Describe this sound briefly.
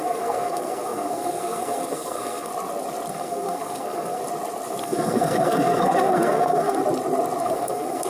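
Scuba diver breathing through a regulator underwater.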